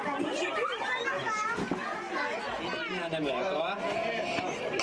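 Children's and adults' voices chattering and calling out, overlapping throughout.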